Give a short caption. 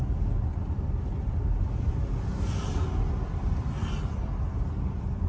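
Road and engine noise heard inside a moving car.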